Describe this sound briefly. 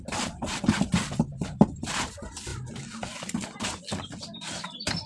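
Irregular clicks, knocks and light rattling as a metal electrical panel box is handled and fitted against a hollow concrete-block wall.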